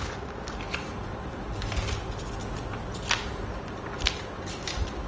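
Small cardboard box and paper instruction sheet being handled and pulled out: rustling with a few sharp crackles of card and paper, one near the start and several in the second half.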